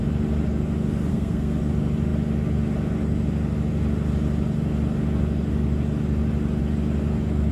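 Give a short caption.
Log truck's diesel engine running steadily as the truck drives, heard from inside the cab as a constant low drone with a stack of engine tones.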